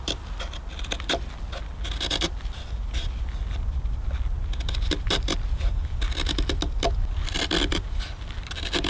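Knife blade shaving thin curls down a wooden stick to make a feather stick: repeated short scraping strokes, one after another.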